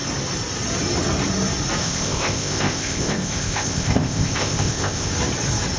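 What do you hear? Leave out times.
Steam locomotive heard from the footplate: a steady hiss of steam.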